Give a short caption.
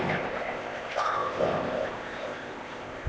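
Bowling-hall din during a tournament: steady crowd chatter with balls rolling and pins clattering on many lanes, plus occasional sharper crashes.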